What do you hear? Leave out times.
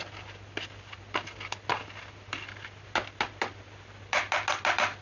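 Light taps and sharp clicks from handling a metal, phone-shaped makeup palette case.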